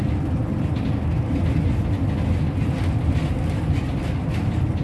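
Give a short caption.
Steady low rumble of a moving road vehicle heard from inside the cabin: engine and road noise with no breaks.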